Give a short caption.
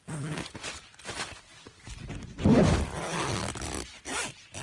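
Tent door zip being pulled open in a series of strokes, with the tent's nylon fabric rustling.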